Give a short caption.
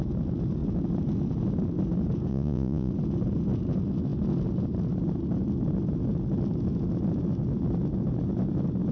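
Cabin noise of a Boeing 737-900's CFM56-7B turbofans at takeoff thrust, heard through the fuselage beside the wing: a steady low rumble through the takeoff roll and initial climb.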